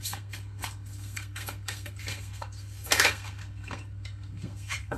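A tarot deck being shuffled by hand: a run of soft flicks and taps of cards, with one louder swish of cards about two and a half seconds in. A steady low hum runs underneath.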